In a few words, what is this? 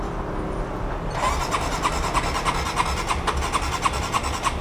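motorcycle starter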